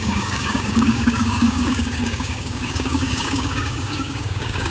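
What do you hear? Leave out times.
Water poured from a bucket into a plastic watering can.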